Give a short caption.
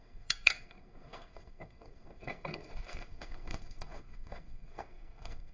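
Light metallic clicks, taps and clinks of hand tools and small parts being handled while the clutch cable is fitted and adjusted on a Kawasaki KLX110 pit bike, in short irregular bursts.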